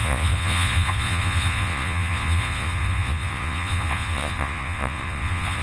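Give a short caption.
Steady rush of airflow buffeting the microphone of a camera mounted on a hang glider in flight, with a strong low rumble under the hiss.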